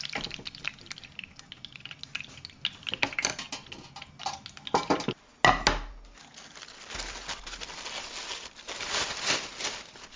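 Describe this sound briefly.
Kitchen handling sounds: light clinks of a metal tray and utensils, a sharp knock, and a long stretch of rustling.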